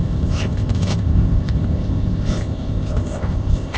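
Plastic spoon scraping and clicking against a styrofoam food cup, a few faint separate clicks over a low, steady background rumble.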